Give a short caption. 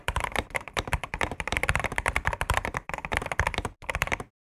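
Fast typing on a Newmen GM326 75% mechanical keyboard with Jixian red switches and thick XDA PBT keycaps: a rapid, continuous patter of keystrokes.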